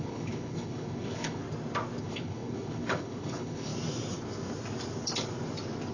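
Scattered light metallic clicks, six or seven at irregular intervals, as a transfer tool and the latch needles are worked by hand on a knitting machine's needle bed to move stitches for a decrease. A low steady hum lies under them.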